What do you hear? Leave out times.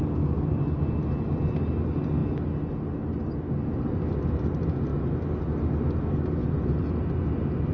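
Airbus A319 airliner heard from inside the cabin beside the wing: a loud, steady drone of the turbofan engines and rushing air, with a few faint steady tones running through it.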